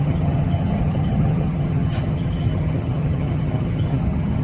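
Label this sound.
bus engine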